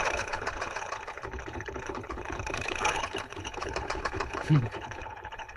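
A fast, steady rattle of furniture shaken by a nervously jiggling leg, easing off about five seconds in.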